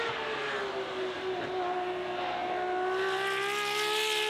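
Ferrari 599XX Evo's V12 engine running at high revs as the race car drives past. Its note holds a fairly steady pitch that creeps slowly upward and grows brighter and louder in the last couple of seconds.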